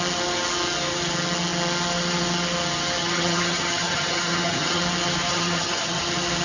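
SynDrones X8 coaxial multirotor hovering overhead, its eight propellers and motors giving a steady buzzing hum that shifts slightly in pitch as it holds position.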